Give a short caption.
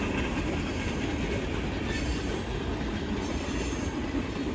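Freight cars of a passing train rolling by, their steel wheels clacking over rail joints in an uneven rhythm above a steady low rumble.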